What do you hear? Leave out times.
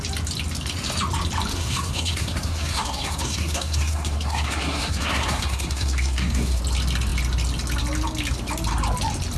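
Water trickling and dripping, with many small scattered clicks over a low steady hum.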